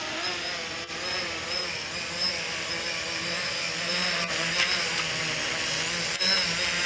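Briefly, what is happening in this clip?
Octocopter's eight electric motors and propellers running as it hovers: a steady buzzing whine whose pitch wavers up and down as the motors adjust.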